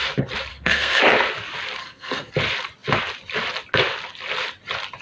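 Plastic spatula stirring and scraping a thick, moist batter of grated pumpkin, coconut and cornmeal in a plastic mixing bowl, in repeated strokes about two a second.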